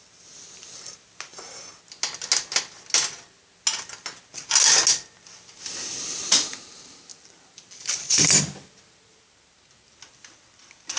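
Vinyl electrical tape crackling as it is pulled off the roll and wrapped around a wire, amid irregular clicks and handling noise, with louder crackly bursts about halfway through and again about three-quarters through.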